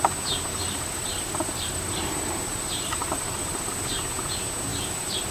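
House sparrows chirping: a run of short, falling chirps, irregularly spaced at about two a second.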